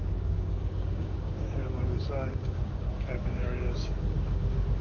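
A houseboat's engine running with a steady low rumble, and faint voices in the background around the middle.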